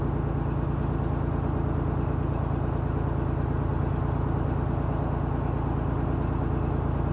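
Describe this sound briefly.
A narrowboat's diesel engine running at cruising speed with a steady, rapid beat.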